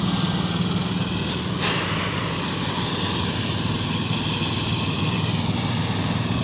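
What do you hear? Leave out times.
Small engine running steadily, powering a portable rice thresher while bundles of rice stalks are fed into it, with a noisy threshing rush over the engine hum.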